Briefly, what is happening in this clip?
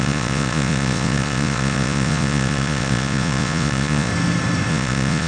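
Gas furnace's draft inducer motor running with a steady hum and a faint high whine.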